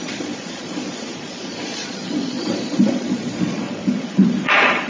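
Whiteboard being wiped clean with an eraser: faint, uneven rubbing strokes across the board's surface. About four and a half seconds in, a single short, sharp and much louder sound cuts in.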